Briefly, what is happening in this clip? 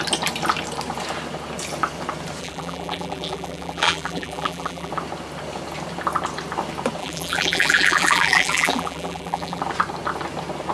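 Apple vinegar poured from a tea glass into glass jars of peppers, in two short pours.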